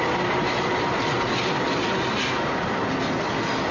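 Passenger coaches of a train rolling past, steel wheels running on the rails with a steady rumble and a few irregular clacks over the rail joints.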